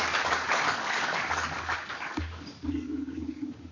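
Audience applauding, dying away about two and a half seconds in. A low rumble of handling noise follows, with a sharp click near the end.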